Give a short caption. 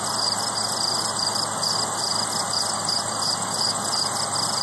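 Crickets chirping in an even, regular pulse that holds steady throughout, with a fainter continuous high insect drone above it.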